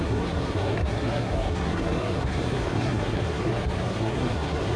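Cabin noise of a car driving along a flooded road in heavy rain: a steady low rumble of the car and water, with occasional short low thumps.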